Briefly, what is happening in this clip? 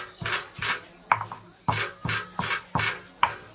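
Stone muller rubbed back and forth on a flat stone grinding slab (Nepali silauto and lohoro), crushing ingredients to a paste.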